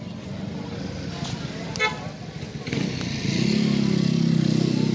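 A motor vehicle engine running close by, growing louder from about three seconds in over steady street noise, with a brief rattle about two seconds in.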